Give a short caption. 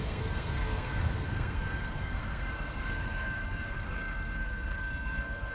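Freight train's last autorack cars rolling past, a low rumble that slowly fades as the train moves away.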